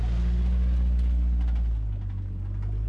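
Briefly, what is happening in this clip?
A car driving through a shallow ford close by: its engine running with a low, steady note, with water splashing and hissing from the wheels.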